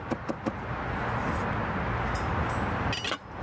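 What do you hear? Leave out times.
Chef's knife rapidly chopping parsley on an end-grain wooden cutting board.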